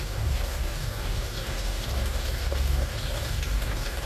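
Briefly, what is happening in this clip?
Water trickling and pouring steadily into a small pond tub, over a low, uneven rumble.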